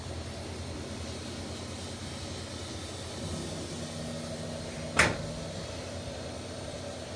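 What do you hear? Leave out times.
Boss LS3655 laser cutter running a cut in wood with its air assist on: a steady machine hum whose motor tones drop out and come back as the head moves.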